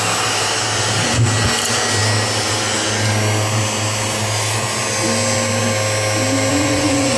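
Small battery-powered bumblebee-shaped mini desk vacuum (As Seen on TV 'Micro Vortex Motor') running steadily as it is pushed across a wooden desk. There is a single knock about a second in.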